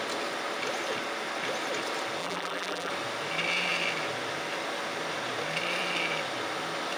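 3D printer's stepper motors running, with a low hum that keeps rising and falling in pitch as the moves speed up and slow down, and a brief higher whine about every two seconds.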